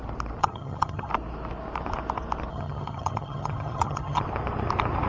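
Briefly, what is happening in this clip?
Bicycle coasting down a hill road, recorded from a chest-mounted camera: a steady low rumble of tyres and wind with scattered sharp clicks and rattles from the bike.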